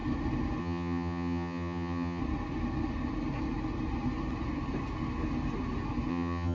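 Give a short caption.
Tractor engine running steadily, heard from inside the cab.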